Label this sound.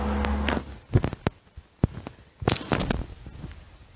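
handling noise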